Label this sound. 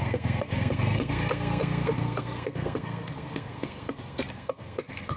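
pestle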